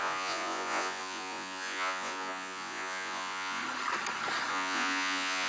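Storm on a sailing ship: a steady rush of wind and sea, with scattered short knocks and faint drawn-out tones.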